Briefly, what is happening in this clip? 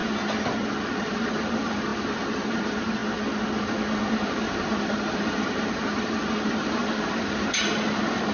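MIG welding arc on thin sheet metal, struck in separate bursts.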